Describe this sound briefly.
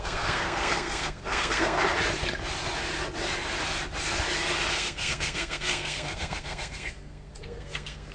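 Sponge scrubbing the inside of a colander.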